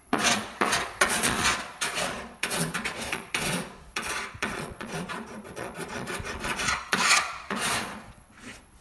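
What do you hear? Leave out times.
Repeated rasping, rubbing strokes of a hand tool working the paint on a VW Beetle's metal engine lid during chemical stripping. The strokes come in runs.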